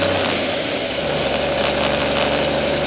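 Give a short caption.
Truck engine and drivetrain under way, heard from beneath the truck beside the transmission and driveshaft, with a steady high whine. The engine's pitch steps several times as the gears are changed.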